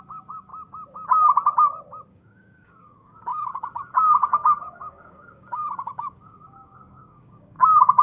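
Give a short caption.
Zebra dove (perkutut) cooing.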